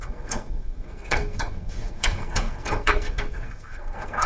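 Internal computer cables and their plastic connectors being pulled out of a sheet-metal PC case, giving a run of irregular clicks, taps and rattles.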